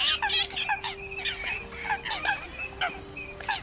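A dense chorus of waterfowl calls, a lure recording that mixes Eurasian coot, wild duck, teal and lesser whistling duck. It is a quick run of short, overlapping calls, several a second, with sharp clicks among them and a few held low notes underneath.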